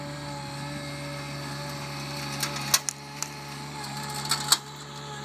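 AL20DX compact articulated loader running steadily with a held engine hum. A few sharp knocks come about halfway through and again near the end.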